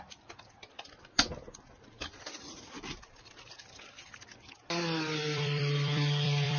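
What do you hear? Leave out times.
Masking tape being peeled off by hand, faint crackling and a few light clicks.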